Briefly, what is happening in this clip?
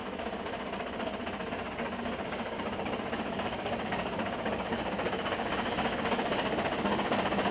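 Narrow-gauge steam train running on rails, with wheel clatter.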